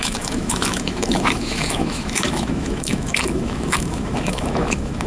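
A person chewing a mouthful of food close to the microphone, with a scatter of small, irregular mouth clicks and smacks.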